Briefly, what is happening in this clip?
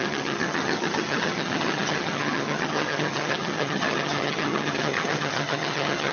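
LMS Fowler 4F 0-6-0 steam locomotive working a passenger train, its rapid exhaust beats growing steadily louder as it approaches and passes.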